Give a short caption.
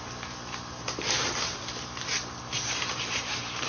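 Plastic goldfish shipping bag rustling as it is handled, in a few brief bouts over a steady low hum.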